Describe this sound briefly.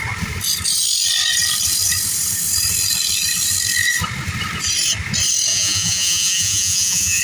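Turning gouge cutting a wooden bowl blank spinning on a lathe: a rough, rattling scrape of the tool biting into the wood and throwing off shavings.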